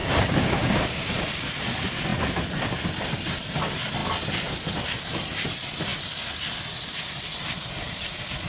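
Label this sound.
steam locomotive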